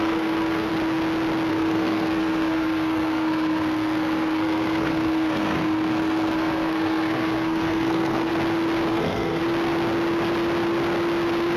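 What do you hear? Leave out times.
Radio-controlled model Me 163 Komet in flight, heard from a camera on board.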